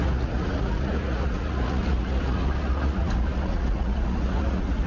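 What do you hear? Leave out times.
Street traffic: the steady mixed noise of car engines and tyres on the road.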